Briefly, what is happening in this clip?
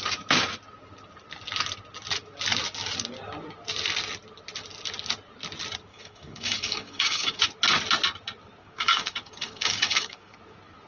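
Several badminton rackets handled together, their frames and shafts clicking and clattering against each other in a string of short, irregular rattles.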